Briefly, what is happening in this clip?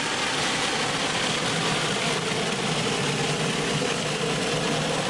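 Steam traction engines running under load, led by a Burrell showman's road locomotive hauling a heavy trailer, with rapid, repeated exhaust beats.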